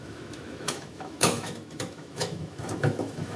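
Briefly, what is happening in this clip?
Irregular clicks, taps and knocks of plastic and metal as a microwave oven's door interlock switches and wire connectors are prised off and handled with a screwdriver.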